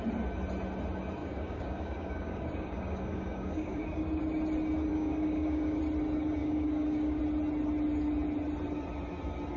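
Cabin noise inside a Solaris Urbino 18 electric articulated bus on the move: a steady low rumble with a humming tone. About three and a half seconds in, the hum jumps higher in pitch, then sinks slightly near the end.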